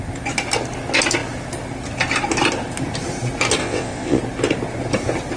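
Irregular light clicks and taps of Williams pop bumper coil assemblies and their metal brackets being handled and set into place under a pinball playfield, the sharpest tap about a second in.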